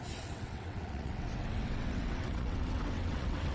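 Diesel engine of a loaded Eicher Terra 25 tipper truck running as the truck pulls past and away; its low rumble grows louder about one and a half seconds in. A brief hiss of air is heard near the start.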